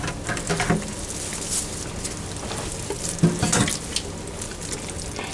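Hands rubbing vegetable oil over the skin of a raw turkey: faint wet, slick rubbing, with a sharp knock right at the start and another a little under four seconds in.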